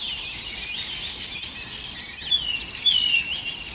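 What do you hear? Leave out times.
Several small birds chirping and trilling, short high calls overlapping throughout, a few of them louder than the rest, over a faint steady hiss.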